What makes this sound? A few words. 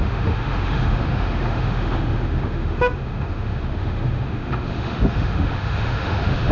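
car horn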